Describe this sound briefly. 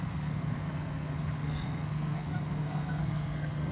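Open-air cricket ground ambience: a steady low hum over a rough rumbling noise.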